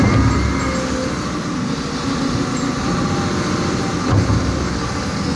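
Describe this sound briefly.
Caterpillar 330F L tracked excavator's six-cylinder diesel engine running steadily while the boom, stick and bucket are worked hydraulically.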